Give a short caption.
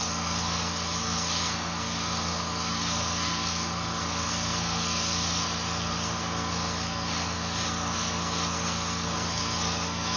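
Airbrush spraying paint in short, uneven hisses as the trigger is worked, over the steady hum of the air compressor feeding it.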